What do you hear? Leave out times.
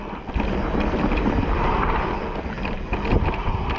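Mountain bike riding down a rough trail: steady tyre noise over the ground with many knocks and rattles from bumps, and wind on the microphone.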